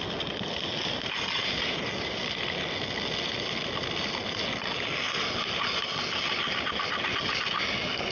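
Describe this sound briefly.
Sausages frying without oil in a small pan over a gas canister stove: a steady hiss of burner and sizzle, thick with crackling.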